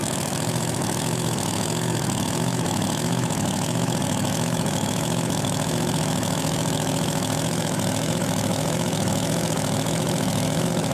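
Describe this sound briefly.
Supercharged drag-race V8 idling steadily at a constant, loud level, with no revving.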